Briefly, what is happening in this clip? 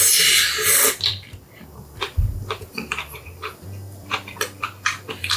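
Close-miked eating sounds: chewing Chapagetti black-bean noodles and green onion kimchi, a dense run of wet smacks and clicks.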